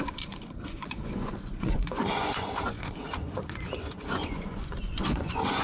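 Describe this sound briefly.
A CAT spin-on fuel filter and its adapter being hand-tightened on the fuel filter housing: scattered clicks, scrapes and rubbing of hands on metal.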